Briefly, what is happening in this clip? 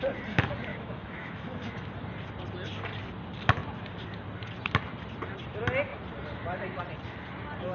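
A basketball bouncing on a hard outdoor court: scattered sharp thuds at irregular intervals, several in quick succession at times, with players' voices calling in the background.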